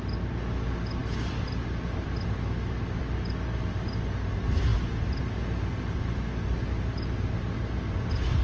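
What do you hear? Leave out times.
Steady low outdoor rumble of background noise.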